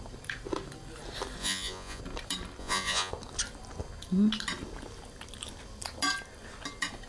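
Metal forks clinking and scraping on ceramic plates as instant noodles are twirled and eaten, in short irregular clicks, with slurping and chewing close by. A brief hum of a voice about halfway through.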